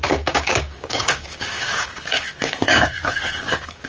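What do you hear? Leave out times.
Two plastic spatulas scraping and chopping cream and crushed Oreo cookies on the cold metal plate of an ice-cream pan as the mix freezes and thickens.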